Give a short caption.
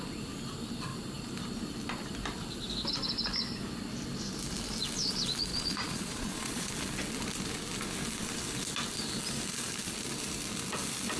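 Grated potato toast with cheese frying in a rectangular pan.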